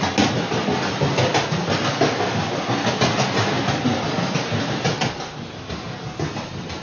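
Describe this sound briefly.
A dense rumbling, crackling noise texture full of irregular clicks and rattles, from electroacoustic sound played back in the hall.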